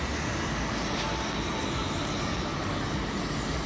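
Steady low rumble with a hiss, even throughout and without any distinct event.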